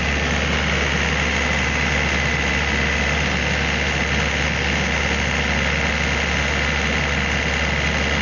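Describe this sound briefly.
John Deere 317 skid steer's four-cylinder turbo diesel engine running steadily.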